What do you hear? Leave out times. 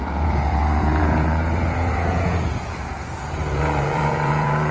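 Semi-truck diesel engines.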